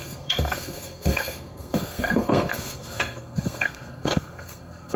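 A wooden rolling pin knocking and rolling on a wooden pastry board as laminated dough is rolled out. It makes irregular knocks and thuds, with the loudest thud just before the end.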